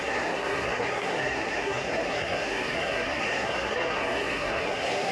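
A steady rushing noise with no distinct tones, cutting off suddenly to a much softer hiss just before the end.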